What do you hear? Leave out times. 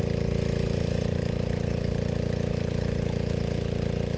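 An engine running steadily at an even speed.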